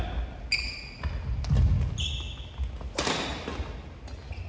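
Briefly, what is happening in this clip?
Badminton rally in a large gym: rackets striking the shuttlecock, sneakers squeaking and feet thudding on the wooden floor, with the sound echoing in the hall. Players call out to each other at times.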